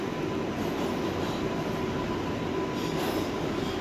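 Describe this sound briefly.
An R142A subway car running, heard from inside the car: a steady rumble of wheels on rail.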